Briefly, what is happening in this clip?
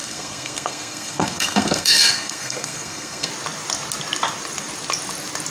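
Sliced onions frying in hot ghee in a cooking pot.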